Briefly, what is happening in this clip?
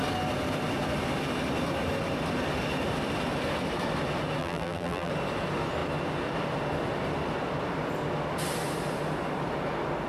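Double-deck electric regional trains rolling through the station: a steady rumble of wheels on rail with thin high squealing tones from the wheels.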